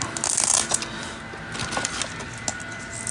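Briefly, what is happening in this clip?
Hands handling a small toy and its packaging: scattered light clicks and taps.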